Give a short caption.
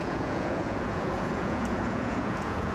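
Steady, unbroken roar of jet airliners on landing, their engine noise blended with road traffic noise.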